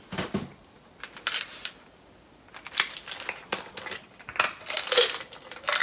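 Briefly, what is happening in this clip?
Household packaging being handled.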